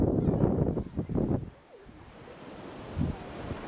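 Wind buffeting the microphone in loud gusts, dying away about halfway through, leaving the steady hiss of surf breaking on a sandy beach that slowly grows louder.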